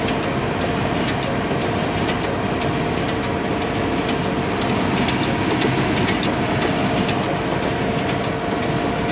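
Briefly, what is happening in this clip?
Xerox Versant 2100 production press running continuously as it feeds #10 envelopes through and out into its stacker.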